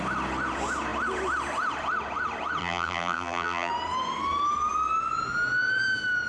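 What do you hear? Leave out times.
Siren of a Dennis Dart Command Support Unit fire truck on an emergency run, growing louder as it approaches. It sounds a fast warbling yelp.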